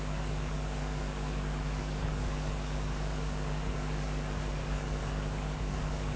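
Steady background hum with hiss, unchanging throughout, typical of mains hum picked up by the recording setup.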